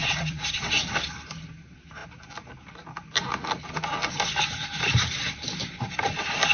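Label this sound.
yarn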